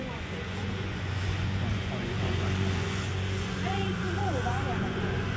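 A motor scooter's engine idling close by, a steady hum that comes in about half a second in, with indistinct voices around it.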